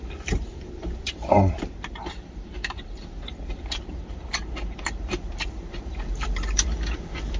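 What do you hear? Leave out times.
Wooden chopsticks and spoon clicking and scraping against a stainless steel bowl during eating, many small irregular clinks, over a low steady rumble.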